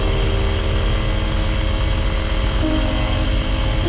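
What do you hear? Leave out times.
Quad City Challenger II ultralight's engine running steadily, a dense low drone.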